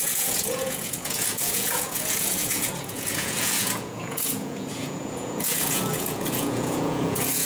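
Aluminium foil crinkling in short, irregular rustles as pieces of pork rib are picked up and laid on it, the loudest rustle near the end.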